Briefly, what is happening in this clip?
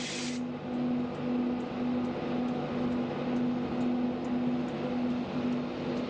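LNER Class 91 electric locomotive hauling Mk4 coaches along the platform: a steady electric hum from the locomotive that fades as it draws away, under the rolling noise of the coaches passing.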